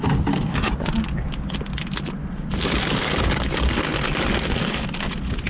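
Thin clear plastic pastry wrapper crinkling and crackling as it is handled and pulled off a pastry: scattered crackles at first, then a denser, louder burst of crinkling about halfway through.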